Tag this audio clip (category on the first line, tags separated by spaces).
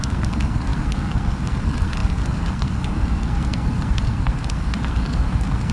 Soundscapes > Nature
alice-holt-forest natural-soundscape nature raspberry-pi soundscape